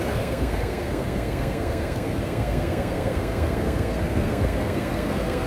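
Gulf surf breaking and washing up the shallow beach, a steady rushing noise with no let-up.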